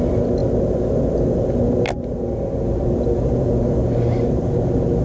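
Steady low rumble and hum of a boat motor running, with one sharp click about two seconds in.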